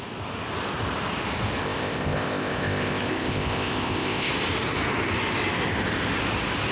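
Steady low rumble of city street noise, with no clear single source standing out.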